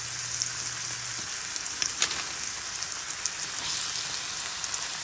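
Flour-coated stuffed potato croquettes (papas rellenas) sizzling steadily as they fry in hot olive oil in a pan, with scattered crackles, one sharper crackle about halfway through.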